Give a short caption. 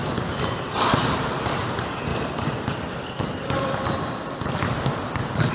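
Basketballs bouncing on a gym court floor: irregular thumps from several balls being dribbled, with short high shoe squeaks in between.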